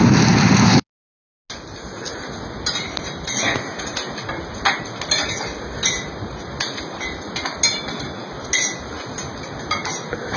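Wind rumbling on the microphone for about a second, then a brief gap. After that, a metal baby gate gives light, irregular clinks and taps, roughly two a second, as a small dog jumps against it and climbs its bars.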